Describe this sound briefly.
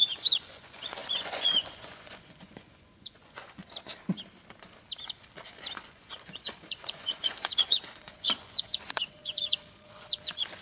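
Barred Rock chicks peeping in clusters of short, high, falling chirps, over the clicks and rustle of them scratching and pecking in wood shavings.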